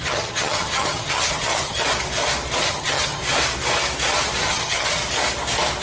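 Hand-twisted pepper mill grinding black peppercorns: a steady rhythmic rasping, about three to four grinding strokes a second.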